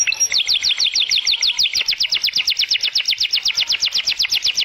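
White domestic canary singing a long rolling trill: quick, evenly repeated notes, each falling in pitch, about eight a second.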